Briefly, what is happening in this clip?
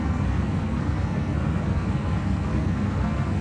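Steady rushing noise inside an aircraft's flight deck at cruise altitude: airflow and cabin air noise with a low rumble, unchanging throughout.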